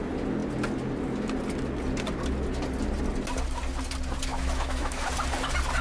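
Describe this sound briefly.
A chorus of many caged laying hens calling together, over a steady low machine hum.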